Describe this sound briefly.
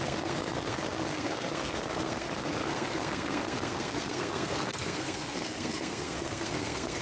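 Heavy rain falling steadily on a paved street, an even wash of drops.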